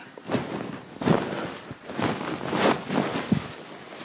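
Handling noise: a handful of soft rustling swishes and light knocks as the phone or camera is moved about and things are picked up over a fabric bedspread.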